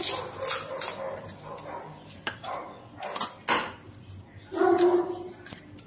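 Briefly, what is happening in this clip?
Crisp fried puri shells crackling and snapping as fingers break them open and stuff them with potato filling. Three short pitched calls come in between.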